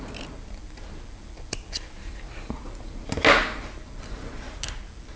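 Small scissors snipping the beading thread once, a sharp click about three and a half seconds in, with a few faint clicks of handling around it.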